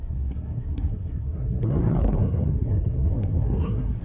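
Wind buffeting the camera microphone, a loud low rumble that swells toward the middle, with faint voices of players and spectators behind it.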